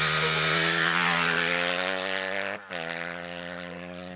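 Motocross bike engine running hard as the bike leans through a turn close by, loudest about a second in. A sudden short break about three seconds in, then a steadier, quieter engine drone.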